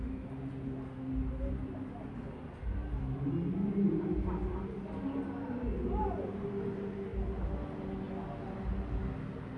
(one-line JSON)
{"title": "Sanmin Park - Community Centre", "date": "2012-03-29 16:18:00", "description": "in the Community Centre, Living in the vicinity of the old people are gathering and singing, Sony ECM-MS907, Sony Hi-MD MZ-RH1 (SoundMap20120329- 28)", "latitude": "22.65", "longitude": "120.30", "altitude": "11", "timezone": "Asia/Taipei"}